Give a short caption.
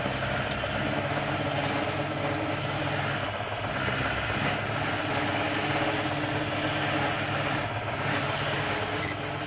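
Wood lathe motor running steadily while a hand-held turning chisel scrapes and cuts a spinning wooden cylinder, a continuous rasping shave over a steady hum.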